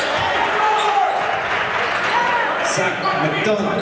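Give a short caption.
Live basketball play in a large gym: a ball bouncing on the hardwood floor amid steady shouting and chatter from players and spectators, echoing in the hall.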